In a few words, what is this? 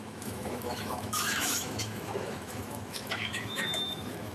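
frying pan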